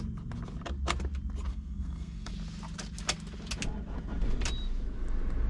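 Camper van's diesel engine idling with a steady low hum. Over it come sharp clicks and knocks as a 12-volt plug and its cable are handled and pushed into the dashboard cigarette-lighter socket.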